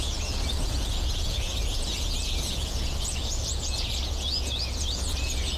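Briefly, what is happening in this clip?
A flock of American goldfinches twittering and chirping non-stop, many birds calling over one another in a dense high chatter. A steady low rumble runs underneath.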